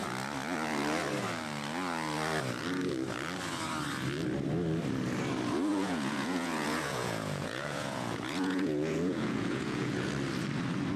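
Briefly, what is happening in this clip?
Several motocross bikes racing, their engines revving up and down over one another in constant changes of pitch.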